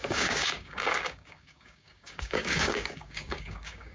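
Soft rustling and a scattered series of light knocks and clicks from movement across a tiled floor, with a brief near-quiet gap about one and a half seconds in.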